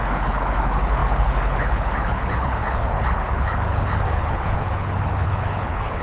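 A crow cawing: a quick run of about seven short caws over two seconds, starting about one and a half seconds in. Under it is a steady low rumble of city traffic.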